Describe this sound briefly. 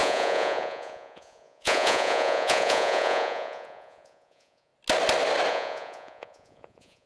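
Shot-timer start beep.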